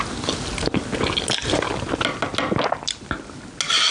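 Close mouth sounds of someone eating Chapagetti instant black bean noodles: noodles slurped in and chewed, with many short wet smacks and clicks. A brief louder rush of air comes about three and a half seconds in.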